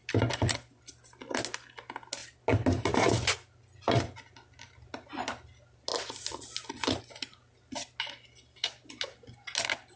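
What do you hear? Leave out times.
Hand tools working small wooden kumiko strips.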